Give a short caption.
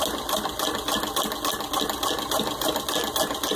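Antique Singer 15-30 treadle sewing machine, turned by hand at the handwheel, stitching through six layers of denim.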